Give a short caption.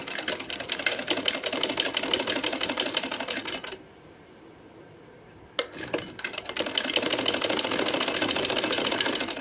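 Domestic sewing machine running in two bursts of rapid, even stitching clatter as piping is sewn onto fabric.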